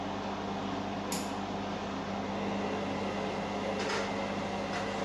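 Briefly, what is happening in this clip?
Candy washing machine drum spinning up into a 1400 rpm spin cycle.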